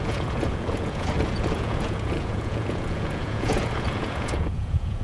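Vehicle driving over a rough dirt track: a steady low rumble of engine and tyres, with wind buffeting the microphone. The higher hiss drops away about four seconds in.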